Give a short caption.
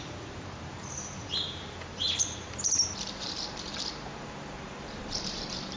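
Small birds chirping and calling in short, scattered high notes.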